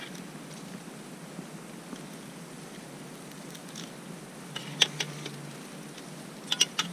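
A small folding knife clicking and scraping against a metal dish while sausages are cut on it: a few sharp ticks, bunched about five and seven seconds in, over a steady hiss. A short burst of static noise right at the end.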